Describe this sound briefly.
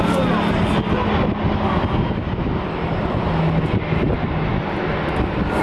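Airbus A319-112's jet engines at taxi power: a steady rushing roar with a low hum and a faint high whine.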